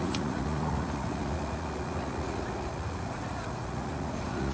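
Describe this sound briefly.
Steady low hum of distant road traffic, with a few short sharp clicks scattered through it.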